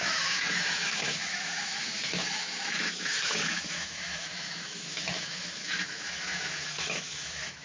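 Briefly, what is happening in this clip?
Clockwork motors of small plastic Z Windups toy cars whirring as they run across a tabletop, with scattered clicks and knocks as the toys flip and tumble. The whir dips and picks up again several times as the toys wind down and are set off again.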